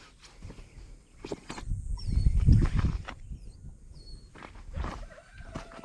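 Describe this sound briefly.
Low rumble on the microphone that comes and goes.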